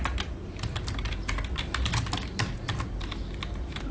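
Computer keyboard typing: an irregular run of quick key clicks, several a second.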